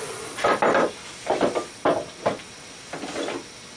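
Several sharp knocks and clatters of woodturning hand tools being handled and set down, the loudest about a second in.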